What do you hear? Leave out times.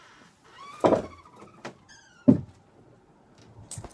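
A bedroom door knocking and thumping as a dog comes in.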